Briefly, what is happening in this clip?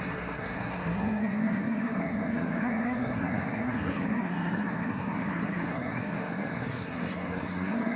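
Engine of a lifted square-body pickup on oversized mud tires running at a steady speed.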